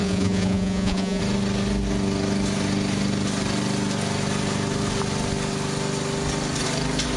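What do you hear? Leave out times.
Robot lawnmower's engine running at a steady speed while it mows, an even hum, with a few short ticks.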